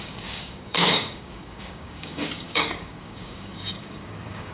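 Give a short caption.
Steel angle iron and flat bar being handled and set against a hardwood block: a series of sharp metal clanks and knocks at irregular intervals, each with a short ring.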